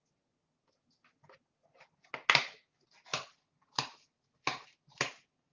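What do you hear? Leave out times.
A string of sharp clicks and snaps as a trading-card pack box is worked open.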